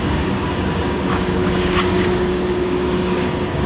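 Cadillac Fleetwood power seat motor running with a steady hum for about three seconds, then stopping, as the memory seating moves the seat; a couple of faint clicks.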